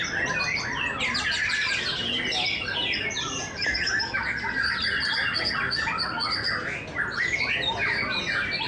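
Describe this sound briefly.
White-rumped shama (murai batu) singing loudly and without pause: a dense, fast stream of varied whistles, rapid trills and harsh chattering notes.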